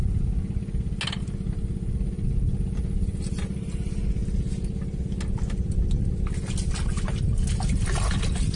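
A hooked fish splashing at the water surface about seven and a half seconds in, over a steady low motor drone and hum. A sharp click sounds once or twice earlier.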